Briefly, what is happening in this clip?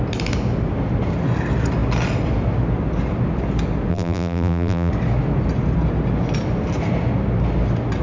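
Steady hum of a running laser welding machine, with a few light clicks and knocks as the handheld welding gun and metal workpiece are handled and set in place.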